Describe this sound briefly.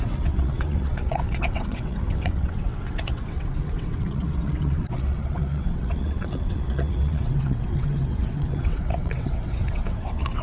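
A dog licking and chewing watermelon flesh from a half melon: wet slurping and lapping.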